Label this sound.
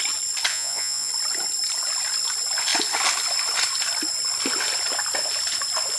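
water splashing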